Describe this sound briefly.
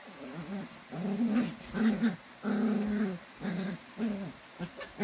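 Small dogs growling at each other in rough play.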